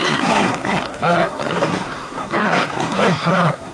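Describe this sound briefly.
Adélie penguins calling: a string of short, harsh, growling squawks, about seven in a row, from nesting birds squabbling over the stones of their nests.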